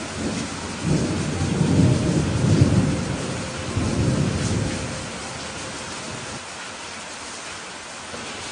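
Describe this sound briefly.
Steady rain with thunder.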